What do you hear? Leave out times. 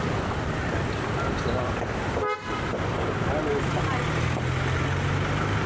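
Busy street traffic with car horns tooting and people talking nearby.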